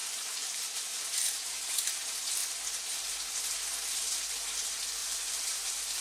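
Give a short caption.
A steady rain-like hiss with scattered faint crackles and ticks.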